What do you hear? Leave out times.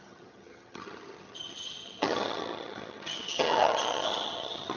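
Tennis spectators applauding after a point.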